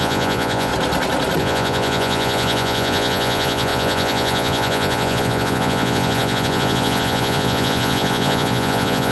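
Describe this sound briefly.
Sewing machine's bobbin winder running steadily, winding thread onto a bobbin.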